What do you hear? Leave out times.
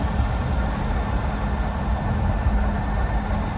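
Heritage diesel locomotive running with a steady drone.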